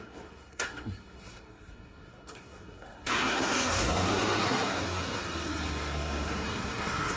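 A couple of sharp clicks, then about three seconds in the 2007 Lincoln Town Car's 4.6-litre V8 cranks and starts, flaring up briefly before settling into a steady idle.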